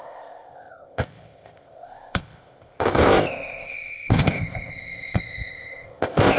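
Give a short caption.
Fireworks display.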